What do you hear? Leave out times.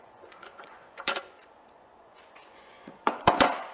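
Metal clinks and clicks of hand tools on a Tecumseh engine's cylinder head as the spark plug wire is pulled off and the spark plug is loosened with a wrench.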